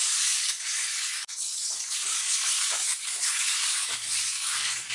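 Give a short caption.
Onion and spice masala sizzling in hot oil in a non-stick frying pan, with a wooden spatula stirring and scraping in small clicks.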